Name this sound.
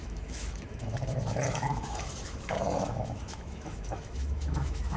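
dog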